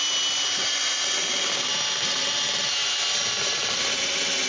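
Small wire wheel brush spinning in a drill, running steadily against the steel backing plate of a drum brake: a high whine and hiss as it scrubs rust off the shoe contact pads before they are lubricated.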